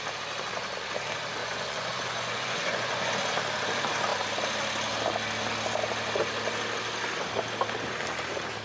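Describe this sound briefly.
Land Rover Discovery's 2.7-litre TDV6 diesel engine pulling up a steep rocky track, growing louder as it comes closer, with many short clinks and knocks from the rear snow chains striking stones.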